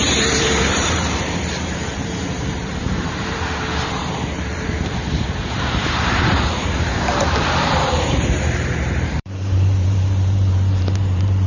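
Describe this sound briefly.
Road traffic passing on a highway.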